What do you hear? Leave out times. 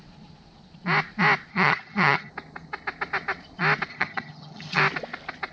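Mallard duck call blown to work passing ducks.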